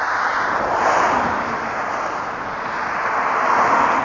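Cars passing on the road alongside, tyre and engine noise swelling about a second in and again near the end.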